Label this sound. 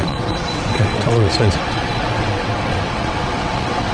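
room noise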